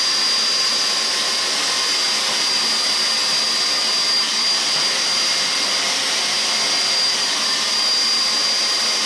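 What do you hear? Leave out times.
Vacuum cleaner running steadily: an even rush of air with a thin, high whine held on one pitch.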